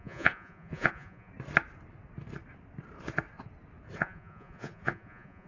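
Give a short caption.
Knife chopping an onion on a metal plate.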